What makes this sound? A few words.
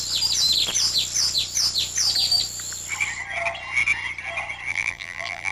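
frog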